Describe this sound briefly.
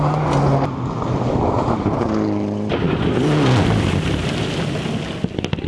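Rally car engines, among them Mitsubishi Lancer Evolutions, revving hard as the cars accelerate past on gravel, the pitch climbing and dropping with each gear change. Several short passes follow one another with abrupt cuts between them.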